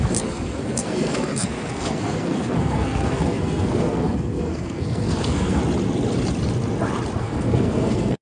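Steady wind on the microphone with seawater washing against the seawall, and a few light clicks in the first two seconds as the spinning reel is handled. The sound cuts to silence near the end.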